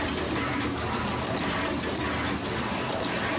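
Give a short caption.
EW-21C automatic two-wire crimping machine running, making a dense, steady clatter of rapid clicks and knocks over a continuous machine hum.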